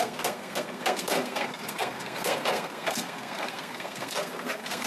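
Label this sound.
slot machine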